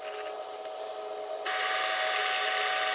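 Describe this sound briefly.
Bench drill press motor running with a steady hum.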